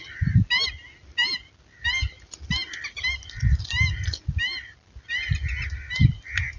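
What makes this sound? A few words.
bird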